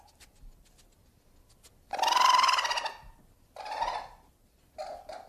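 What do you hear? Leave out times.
Ferret calls: about half a dozen short, squeaky cries spaced irregularly.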